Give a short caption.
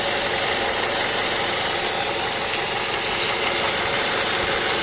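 Mazda 6 2.0-litre DOHC 16-valve four-cylinder engine idling at operating temperature, heard close up in the engine bay by the accessory belt pulleys.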